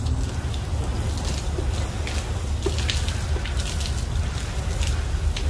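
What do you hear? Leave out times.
Garden hose spray nozzle spraying water against a van's sheet-metal side and window, with an uneven hiss and spatter of water on the panel. It is a water test for leaks around a newly installed bunk window.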